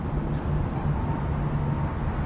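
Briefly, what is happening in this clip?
City street traffic.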